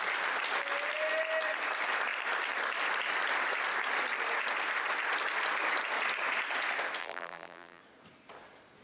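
Audience applauding, a dense, steady clatter of many hands clapping that dies away about seven to eight seconds in.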